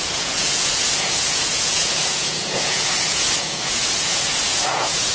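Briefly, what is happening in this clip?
Hotsy hot-water pressure washer spraying a high-pressure jet into outdoor carpet, a steady loud hiss with steam.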